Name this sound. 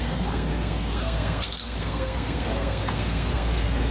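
kitchen noise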